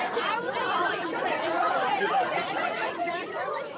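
A crowd of young fans chattering, with many voices talking over one another at once.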